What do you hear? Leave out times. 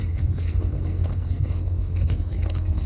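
Goat chewing a mouthful of hay close by: irregular soft crunching and clicking.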